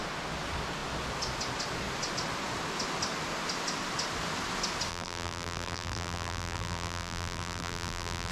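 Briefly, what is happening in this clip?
Steady rush of a rocky woodland stream, Burbage Brook, cascading in Padley Gorge.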